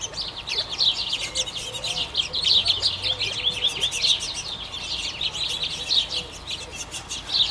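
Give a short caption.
Many birds chirping busily together: a dense run of quick, high chirps overlapping without pause, with a few lower calls scattered through.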